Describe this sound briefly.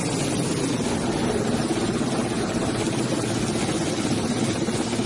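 Large helicopter hovering overhead and lifting a sling load, with steady rotor and engine noise that holds without break.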